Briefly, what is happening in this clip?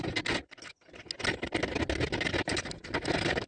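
Metal parts clinking and scraping by hand as a long threaded rod with nuts is fitted through a spin bike's steel frame. The sounds come in short, irregular bursts with pauses between them.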